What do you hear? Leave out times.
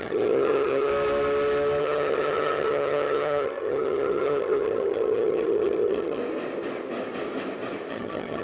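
Heisler geared steam locomotive No. 6 blowing its L&N three-chime steam whistle.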